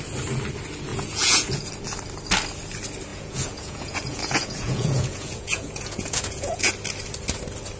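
Ferret kits scrabbling and moving about on soft blankets: rustling with scattered small clicks and taps.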